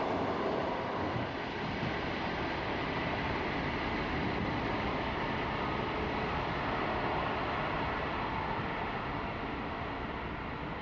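ED4M electric multiple unit train pulling away, its running and wheel-on-rail noise a dense, steady rumble that slowly fades as it recedes.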